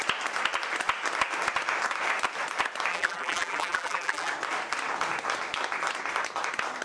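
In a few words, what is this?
audience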